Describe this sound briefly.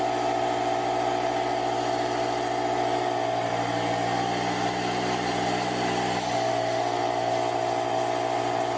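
Parkside PKZ 180 C5 tankless 1100 W piston air compressor switched on, starting at once and running noisily with a steady hum while it pumps air into a ball.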